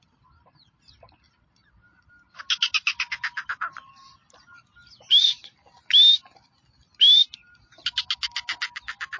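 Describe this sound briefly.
Black francolin calling.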